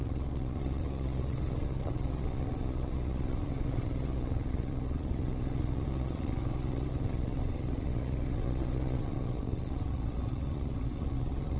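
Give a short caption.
Motorcycle engine running steadily at low speed, heard close up from the rider's helmet.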